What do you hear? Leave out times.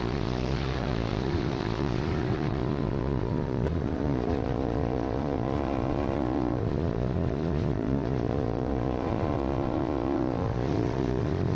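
Sport motorcycle engine at racing speed, heard from onboard. Its revs climb and drop back again and again through gear changes and corner entries.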